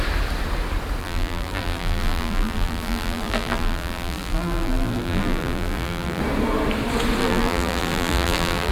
vaison la romaine, roman church
Inside the silent atmosphere of the historical church Notre-Dame de Nazareth de Vaison-la-Romaine.
international village scapes - topographic field recordings and social ambiences